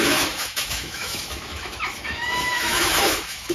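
Crinkly wrapping rustling as it is pulled off a handbag, in bursts near the start and again about two and a half seconds in. A short high-pitched call sounds briefly a little past the middle.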